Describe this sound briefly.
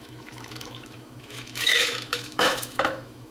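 A shaken cocktail strained from a stainless steel shaker tin through a coiled Hawthorne strainer into a glass, a faint pour.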